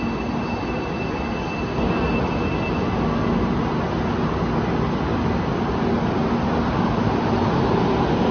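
White high-speed electric train pulling into the station along the platform: a steady rolling rumble that grows a little louder about two seconds in as the cars come alongside.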